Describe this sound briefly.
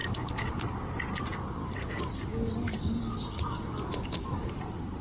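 Fingers rubbing and scraping dry dirt off a small crusted lump, giving irregular light clicks and crackles as the soil crumbles away, over a low steady rumble.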